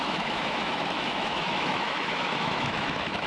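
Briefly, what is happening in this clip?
Short skiblades sliding and carving down hard, groomed snow: a steady scraping hiss from the edges on the firm surface, with wind buffeting the microphone.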